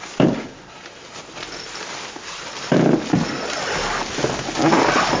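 Rustling of a nylon sleeping bag as a person stirs, stretches and sits up on a camp cot, with a few sharp knocks.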